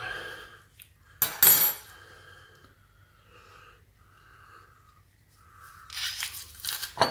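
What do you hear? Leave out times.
Metal garlic press crushing garlic cloves over a ceramic bowl, with scraping and clinks of metal against the bowl.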